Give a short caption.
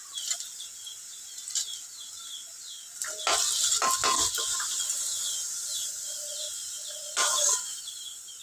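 Oil sizzling softly in a metal karahi during deep-frying, with about a dozen sharp clinks and knocks of a metal skimmer and other utensils against the pan, scattered through.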